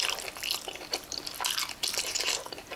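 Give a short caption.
Close-up chewing and crunching of a mouthful of Thai spicy cucumber salad eaten by hand.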